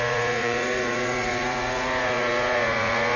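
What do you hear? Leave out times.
Stihl 070 two-stroke chainsaw running at full throttle under load, ripping lengthwise down a log in a freehand milling cut, its pitch holding steady with small dips.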